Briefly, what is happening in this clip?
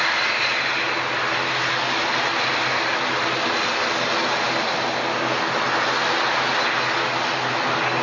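Airliner's engines running steadily and loudly, a constant rush with a low steady hum and a faint high whine.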